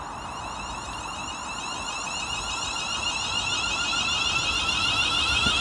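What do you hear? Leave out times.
London Northwestern Railway Class 350 Desiro electric multiple unit pulling away.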